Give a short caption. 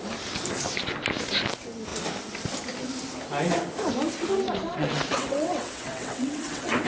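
Indistinct chatter of a group of people talking.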